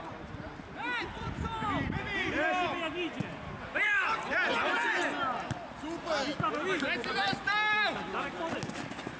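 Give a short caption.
Men shouting to each other across a football pitch.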